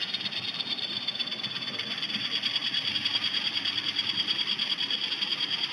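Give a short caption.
N scale model train running steadily along the track, heard from a camera riding on the train.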